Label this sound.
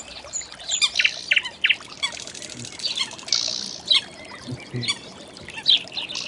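songbird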